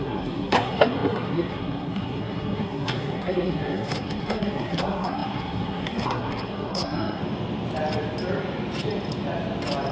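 A few sharp metallic clicks and clinks of bolts and tools on an aluminium automatic transmission case during teardown, about half a second in and again later, over a steady background with faint voices in the middle.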